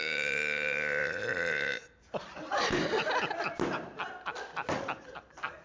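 A woman's long, loud burp held at a steady pitch, which stops about two seconds in. Laughter follows.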